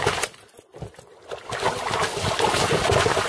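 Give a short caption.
Water splashing and churning: a short burst.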